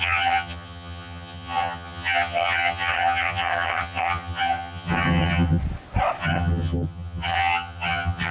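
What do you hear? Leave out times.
Beagle baying on a cottontail's trail: runs of short barks and longer drawn-out bays, the sound of a hound giving tongue as it runs a rabbit. A few low rumbles on the microphone come and go beneath it.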